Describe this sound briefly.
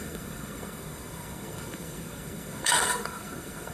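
Metal spoon clinking and scraping against a plate and bowls while black beans are spooned out.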